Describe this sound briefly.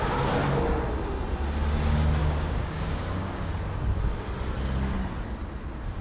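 Road traffic on a city street.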